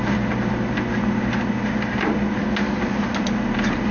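Steady low hum over faint hiss, with scattered faint clicks and one sharper click a little over two seconds in.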